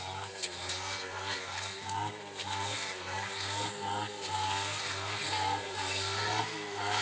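Brush cutter engine running at high speed, its pitch dipping and rising about once a second as the cutting head is swung through tall grass.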